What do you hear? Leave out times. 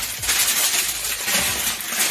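Flat whole-wheat dough sizzling in a hot, dry skillet at medium heat.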